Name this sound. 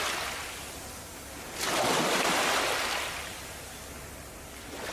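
sea waves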